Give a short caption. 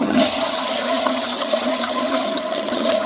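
Western-style toilet flushing.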